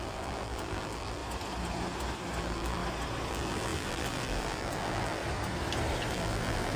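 A car's engine and tyre noise heard from inside the cabin while driving, a steady low hum that grows a little louder near the end.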